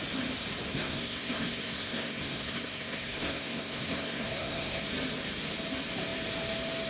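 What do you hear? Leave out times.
LNER A4 Pacific steam locomotive standing with steam hissing steadily from its boiler, typical of blowing off at the safety valves.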